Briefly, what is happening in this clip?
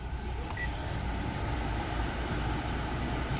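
Car heater/air-conditioning blower fan running.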